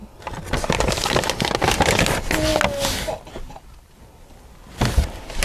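Brown paper takeout bag rustling and crinkling as it is handled, a dense run of crackles over the first three seconds or so, then quieter.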